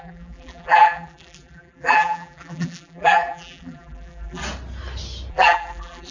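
A dog barking over and over, about one bark a second.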